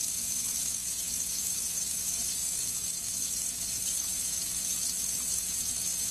Sound effects > Other
Kitchen Sink 01
A Rode M5 microphone was placed 18 inches away from a kitchen sink faucet while running water. Those sounds were captured by a Zoom H4N multitrack recorder. I then normalized the audio using Audacity. And finally uploaded the output file for others to use as they see fit.
drain, faucet, kitchen, low-pressure, rode-m5, running, sink, water, zoom-h4n